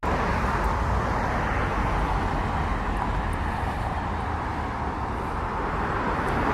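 Steady outdoor road-traffic noise, a hiss of passing cars that swells slightly near the end; the sound cuts out completely for a moment near the start.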